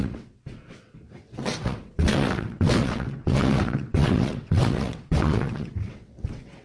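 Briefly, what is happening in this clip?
A person jumping repeatedly on the inflated drop-stitch air floor of an inflatable catamaran.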